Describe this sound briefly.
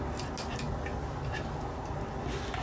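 Masking tape being peeled off a painted plastic model hull: soft crinkling rustles and light clicks of tweezers against the plastic, in irregular short bursts.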